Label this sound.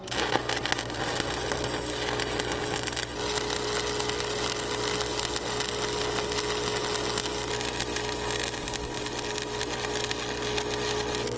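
welding arc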